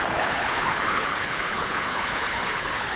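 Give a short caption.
Wind rushing over a small onboard camera's microphone, mixed with the steady whine of an RC plane's brushless outrunner motor driving a 6x4 pusher propeller in flight.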